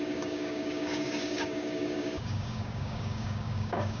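Knife cutting a raw salmon head on a wooden cutting board: a few faint taps and crunches over a steady hum, with a sharper knock near the end. The hum changes abruptly to a lower tone a little past halfway.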